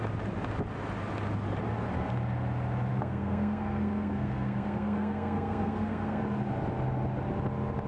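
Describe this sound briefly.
Rinker 242 Captiva bowrider running at speed, its sterndrive engine droning steadily under the rush of water from the wake and wind buffeting the microphone.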